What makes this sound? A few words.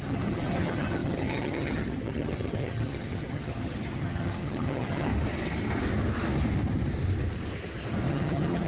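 freight train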